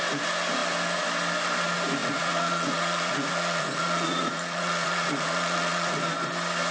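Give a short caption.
High-speed CNC mill spindle running steadily with a high whine while its drill cuts holes in a metal plate, with a few brief sharp ticks.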